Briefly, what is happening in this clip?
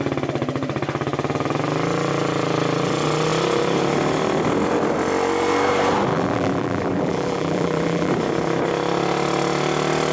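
Suzuki Raider R150 motorcycle's single-cylinder four-stroke engine running under way as the bike rides off, its note rising and dipping as it accelerates, with wind rushing on the onboard microphone.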